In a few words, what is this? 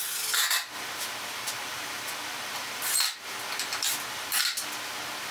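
wood handling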